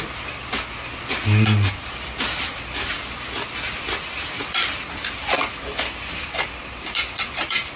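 Metal chopsticks and spoon clicking against a ceramic rice bowl and plates while eating, a handful of sharp separate clicks in the second half. About one and a half seconds in comes a brief low hum from the eater, the loudest sound.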